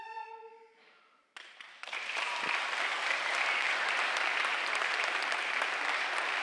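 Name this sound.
applause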